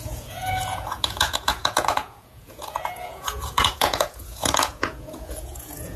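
Close-miked crisp bites and chewing of a crunchy raw vegetable: two spells of crackling crunches, one about a second in and a louder one about three and a half seconds in.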